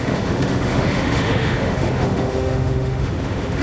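Zivko Edge 540T aerobatic plane's piston engine and propeller droning steadily overhead, a low even hum with a buzz of overtones.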